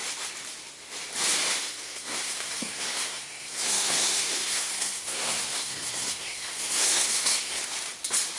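Dry leaves and brush rustling and crackling, in three surges a couple of seconds apart, as an elephant pushes through forest leaf litter.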